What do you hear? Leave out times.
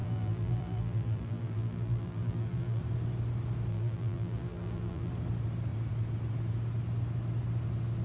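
Steady drone of a Cessna T210's turbocharged six-cylinder engine and propeller, heard inside the cabin during the descent.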